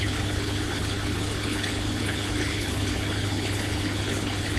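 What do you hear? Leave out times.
Aquarium filtration running in a betta tank setup: a steady low electric pump hum with water trickling and bubbling throughout.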